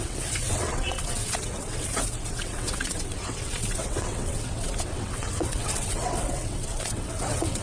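Hands squeezing and kneading wet cement slurry in a plastic bucket: irregular wet squelches, drips and small splashes.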